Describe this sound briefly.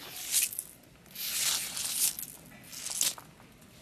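Tent and camping gear being handled: irregular crinkling and rustling, with a few sharp knocks.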